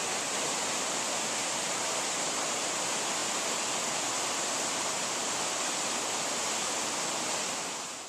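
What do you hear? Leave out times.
Waterfall rushing and splashing over mossy boulders, a steady roar of falling water.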